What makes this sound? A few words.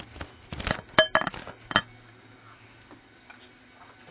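rabbit hutch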